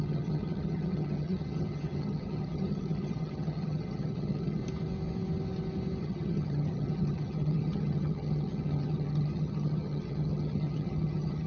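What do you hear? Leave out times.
Airbus A320-family airliner's jet engines at taxi power, heard inside the cabin: a steady low rumble and hum with a held tone above it.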